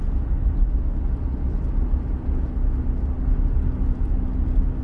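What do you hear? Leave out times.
A car driving on a wet road in the rain, heard from inside: a steady low rumble of tyres and engine with a faint droning hum.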